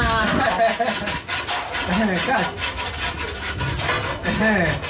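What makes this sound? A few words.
hand tool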